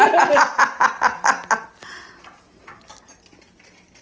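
A person laughing in a quick run of about ten short bursts for nearly two seconds, then stopping; only faint small knocks follow.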